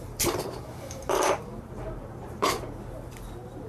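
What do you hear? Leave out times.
A beer bottle and a green soju bottle being opened: four short, sharp clicks and clinks of caps and glass.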